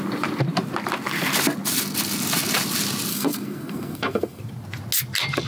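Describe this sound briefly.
Scattered knocks and clacks of things being handled on a wooden camp table and in a cooler.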